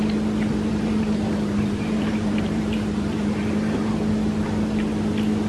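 A steady low hum, with a few faint scattered clicks over it.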